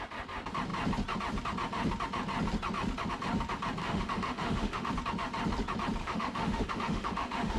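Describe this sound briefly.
Bobcat skid-steer loader's diesel engine starting cold on winter diesel.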